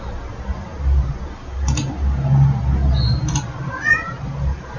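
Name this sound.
computer mouse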